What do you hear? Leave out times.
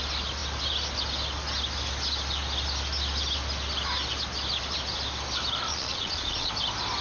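Outdoor ambience: a dense, steady, high-pitched chirping chorus.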